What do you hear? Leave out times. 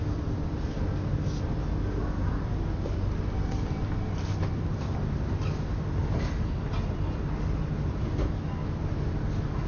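Singapore MRT Circle Line train standing at a station with its doors open: its air-conditioning and onboard equipment keep up a steady hum with a constant low tone, broken by scattered light clicks and knocks.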